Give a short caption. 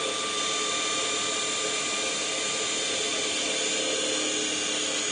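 Large 6 kW DC motor running steadily at speed with a steady whine of several held tones.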